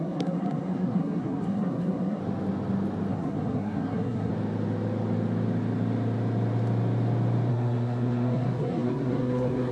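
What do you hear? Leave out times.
Alfa Romeo MiTo's engine and road noise heard from inside the cabin under acceleration on track.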